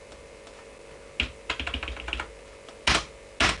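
Computer keyboard typing: a quick run of light keystrokes deleting a word, then two louder, sharper key presses about half a second apart.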